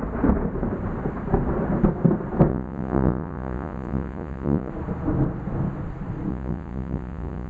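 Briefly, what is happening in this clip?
Rolling thunder from an approaching thunderstorm.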